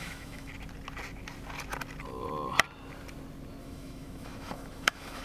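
Steady hum inside a car's cabin, with a short pitched tone about two seconds in and sharp clicks three times.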